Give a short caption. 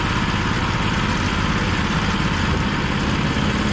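The gasoline engine of a Woodland Mills portable bandsaw mill running steadily under load as the band blade cuts along a log.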